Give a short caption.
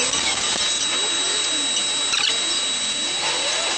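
Hammer blows on a steel trailer ball coupler clamped in a bench vise.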